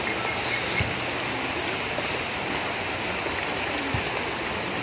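Steady rain falling, an even hiss, with a couple of soft thumps about a second in and again near the end.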